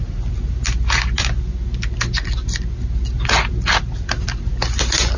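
Scattered light clicks and taps of a cordless drill and its bits being handled while the bit is swapped for a smaller one, with two sharper clicks close together near the end.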